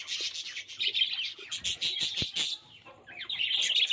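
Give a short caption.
A cage of budgerigars chattering and chirping together: a dense, high, warbling twitter that runs on with only brief lulls.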